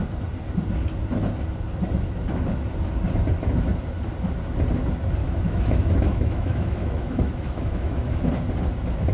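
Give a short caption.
Tobu 8000-series electric commuter train running between stations, heard from its front cab. A steady low rumble with irregular wheel clicks over the rail and faint steady motor tones.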